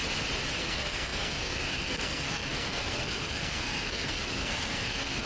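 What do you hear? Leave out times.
Steady hiss of a microphone's noise floor.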